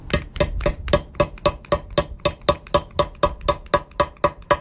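Claw hammer striking a metal grommet flaring tool in quick, steady blows, about four a second, each with a bright metallic ring, flaring a grommet to set it through fabric. The hammering starts just under half a second in.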